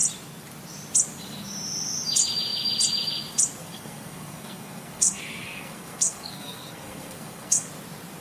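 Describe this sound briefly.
Birdsong.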